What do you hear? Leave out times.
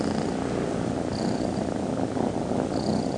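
Kittens purring steadily, close up, a continuous rumbling purr.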